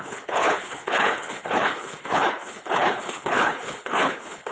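Hand-operated vegetable chopper finely chopping onion: its blades whirring through the onion in a steady rhythm of strokes, about one every half second, some nine in all.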